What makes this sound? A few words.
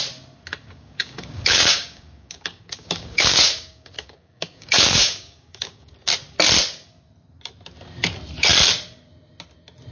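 power drill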